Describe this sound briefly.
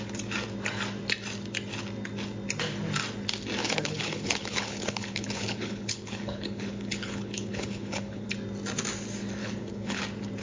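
Crispy rice crust (guoba) being bitten and chewed: a dense, irregular run of crisp crunches. A steady low hum runs underneath.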